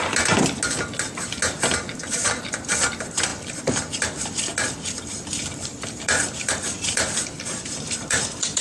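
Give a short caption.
Dog working at a stainless steel bowl with its muzzle: irregular metallic clinks and scrapes of the bowl.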